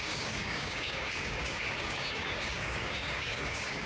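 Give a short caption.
Steady rain falling, with individual raindrops ticking close by. A few faint, short bird chirps come through it.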